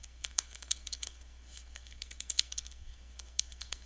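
Computer keyboard typing: a quick, faint run of key clicks as a short phrase is typed, over a low steady hum.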